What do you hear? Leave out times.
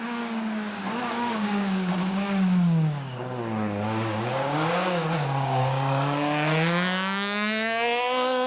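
Rally car engines at speed, revving up and falling back through the gears over and over.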